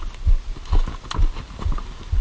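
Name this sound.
footsteps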